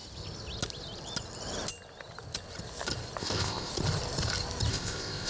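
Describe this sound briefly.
A small hand hoe chopping a planting hole in dry, crumbly soil.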